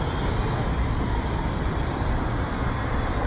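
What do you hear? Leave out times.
Articulated city bus driving in close past, its engine running steadily low, with traffic behind.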